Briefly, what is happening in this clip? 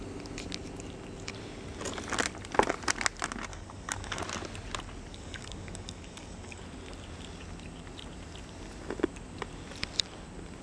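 Capuchin monkey crunching dried trail mix (nuts and freeze-dried fruit) between its teeth.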